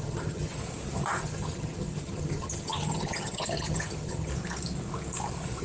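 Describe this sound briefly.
A metal strainer and steel cooking pot clinking as washed rice is tipped into simmering broth, over a steady hiss, with scattered light clicks.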